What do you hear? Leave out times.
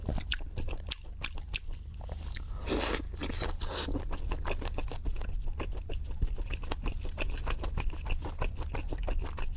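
Close-miked biting and chewing of sauce-coated skewered food, starting with a bite into a green chili pepper.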